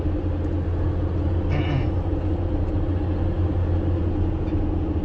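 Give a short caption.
Steady low drone of a car's engine and tyres on the road, heard from inside the cabin while driving.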